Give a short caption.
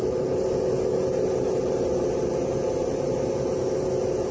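Steton CL 1000 wide belt sander running, a steady mechanical hum with two steady mid-pitched tones.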